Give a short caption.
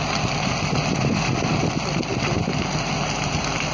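A burning tractor and seeder: fire crackling with irregular pops over a steady rushing noise.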